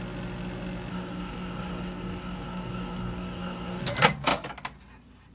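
Haier microwave oven running with a steady hum. About four seconds in it stops, and a few sharp clacks come as the door is released and opened.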